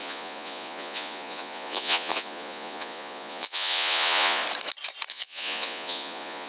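Sharp clicks and knocks from an FX Impact M3 .25 air rifle being handled. The loudest is a single crack about three and a half seconds in, followed by a brief hiss, then a quick run of clicks a second later.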